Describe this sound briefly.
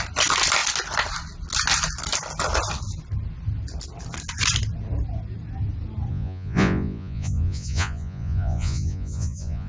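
Banana leaves crinkling and rustling as bibingka cakes are lifted out of small metal baking tins, in short irregular bursts.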